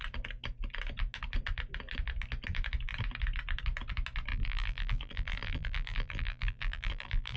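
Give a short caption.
Continuous fast typing on an Akko MOD007V3 mechanical keyboard with an FR4 plate, Akko Creamy Purple Pro linear switches and JDA-profile PBT keycaps: a dense, steady stream of keystroke clacks.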